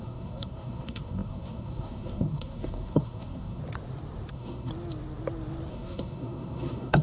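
Chewing and lip smacking with the mouth open: a scattering of sharp wet clicks, the loudest near the end. A buzzing insect's thin, wavering hum comes in during the second half, over a steady low hum.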